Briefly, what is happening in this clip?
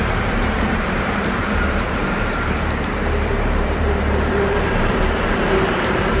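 Steady road traffic noise: a low rumble of cars, motorbikes and buses passing on a multi-lane road.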